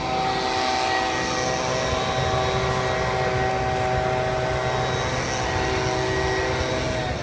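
A steady engine drone with a clear, unchanging pitch that swells up about half a second in and fades away near the end.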